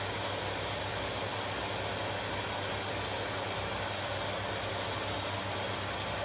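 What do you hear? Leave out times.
Countertop blender motor running its timed puree program on a jug of blended fruit and juice.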